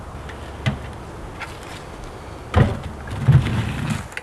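Metal knocks from a small steel wood stove as its firebox door is worked and a split of firewood is pushed in: two sharp knocks, the second the loudest, then a short scraping rattle of wood over the coals.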